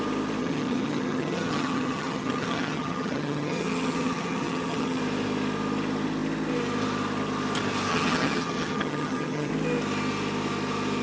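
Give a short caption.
Kubota B2601 compact tractor's three-cylinder diesel engine running steadily under load while its front loader bucket digs into a stump's roots.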